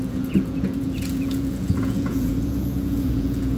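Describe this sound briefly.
Cat 314 excavator's diesel engine running with a steady hum while its bucket works into a brush pile; branches crackle and snap.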